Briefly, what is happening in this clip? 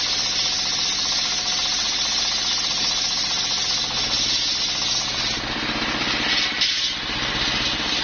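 A circular table saw driven by a single-cylinder stationary diesel engine, ripping coconut-wood planks lengthwise. The engine runs steadily under a loud, high cutting noise from the blade.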